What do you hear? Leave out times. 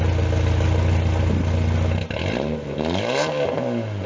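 Skoda Felicia pickup's engine heard at the tailpipe of a homemade exhaust with no rear muffler.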